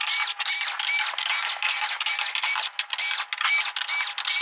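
Cordless drill/driver backing out screws from a TV's back panel: a quick run of short, thin, high-pitched whirring bursts, about four a second.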